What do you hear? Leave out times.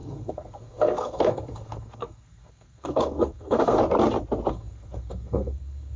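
Plastic parts of a Eureka upright vacuum being handled and fitted together: scattered clicks, taps and scrapes.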